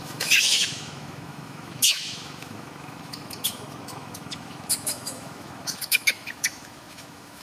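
Dry leaf litter rustling and crackling as small monkeys move over it: two short scuffs early on, then a scatter of sharp crackles.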